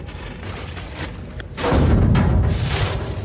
Rubbish being thrown into a dumpster
Just the sound of rubbish being thrown into a fairly empty dumpster, has a nice boom.
Field, Free, Recording, booming, metal